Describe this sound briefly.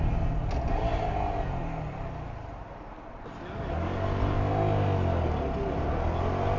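Honda Grom's 125cc single-cylinder engine pulling away.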